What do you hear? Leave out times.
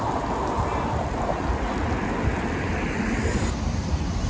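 Road traffic at a busy junction.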